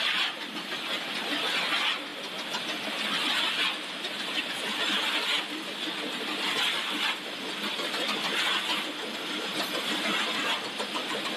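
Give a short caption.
Snack-food extrusion line machinery running: extruder, cutter, conveyors and fryer together make a loud, steady mechanical noise with hiss.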